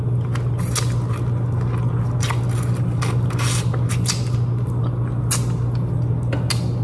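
Close-miked eating of broiled head-on shrimp: scattered sharp clicks and crunches of shell being cracked and chewed, over a steady low hum.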